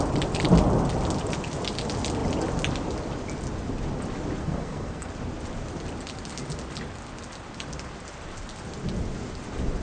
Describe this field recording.
sudden thunderstorm on solstice evening, the drain can't take all the water, (Sony PCM D50 120°)